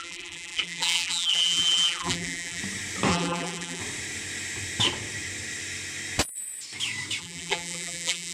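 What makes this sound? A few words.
blow moulding machine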